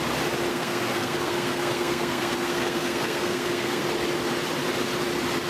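Muddy floodwater rushing and cascading down a rubble-strewn gully, a loud steady rush of churning water. A steady hum on one pitch runs under it.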